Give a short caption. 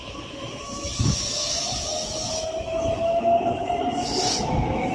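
Keikyu 1500 series electric train pulling away from the platform, its traction motor whine rising steadily in pitch as it gathers speed.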